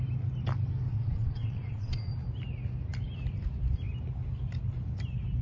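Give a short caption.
Outdoor ambience of small birds chirping in short, repeated calls, over a steady low rumble. Scattered sharp clicks and crunches from people eating crisp raw vegetables and handling food on foil.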